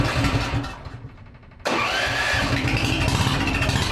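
Turbocharged, fuel-injected Predator 420cc single-cylinder engine running. It dies away about a second in, then is running again from just under two seconds in.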